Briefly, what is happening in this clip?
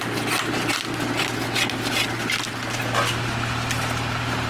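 Jeep Wrangler engine working off-road, its note rising and falling over and over as the driver rides the throttle over ruts and mud.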